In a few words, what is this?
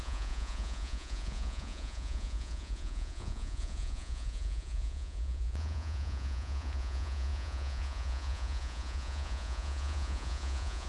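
truck engine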